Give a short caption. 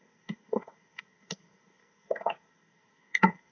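Bare feet stepping and shifting on a yoga mat: a scattering of about eight short, soft squishes and taps.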